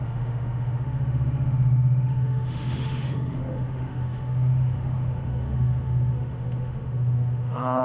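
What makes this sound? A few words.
rumble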